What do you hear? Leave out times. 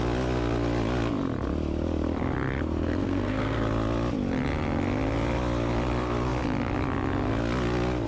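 Yamaha Raptor 700 sport quad's single-cylinder four-stroke engine, fitted with an HMF full exhaust, running hard under throttle, its revs rising and falling again and again as the rider works the throttle and gears.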